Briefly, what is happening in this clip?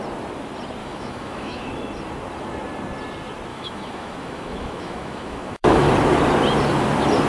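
Urban outdoor ambience.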